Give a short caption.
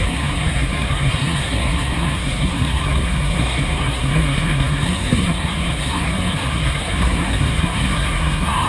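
Steady rush of airflow over the canopy of a Single Astir 77 glider in flight, with a low hum and no engine.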